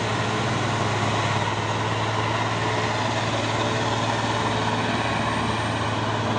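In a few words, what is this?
truck engine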